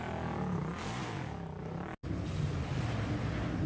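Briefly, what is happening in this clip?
Racing ATV (quad) engines revving and easing off as several quads ride past one after another on a dirt trail, the engine pitch rising and falling.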